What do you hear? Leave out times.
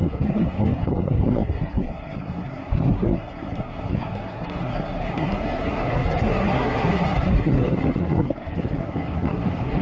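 1978 Ford 7000 truck's engine running while its scissor-lift flatbed is lowered, with irregular knocks and clanks.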